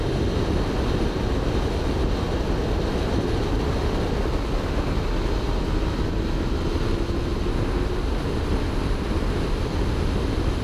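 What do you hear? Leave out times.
Wind rushing over a helmet-mounted camera on a moving motorcycle, a steady loud rumble and hiss, with the motorcycle's engine running underneath and its pitch rising faintly a few times.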